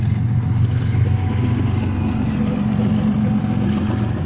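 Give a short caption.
Pakistan Railways diesel locomotive passing close by with its train.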